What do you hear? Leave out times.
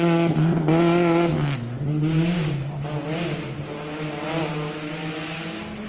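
Suzuki Swift rally car's engine revving hard on a hill stage, its pitch climbing and dropping again and again through gear changes and corners, loudest as the car passes close.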